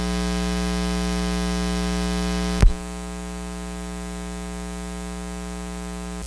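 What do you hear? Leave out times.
Steady electrical mains hum from the PA system, a low buzz with many overtones.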